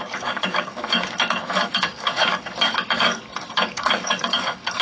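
Steel nut spun by hand along a long threaded bolt, its threads and a loose washer giving rapid, uneven metallic clicking and rattling.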